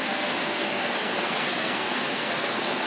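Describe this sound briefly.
Pasta production line machinery running: a steady mechanical drone with a few faint steady hums in it.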